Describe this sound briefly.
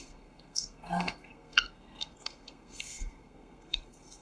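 People chewing and biting into raw lemons: irregular mouth clicks and short bursts of chewing noise.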